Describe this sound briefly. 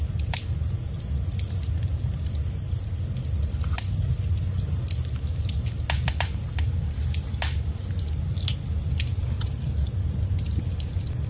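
Paper scraps and a small journal being handled: scattered sharp little clicks, taps and crinkles over a steady low hum.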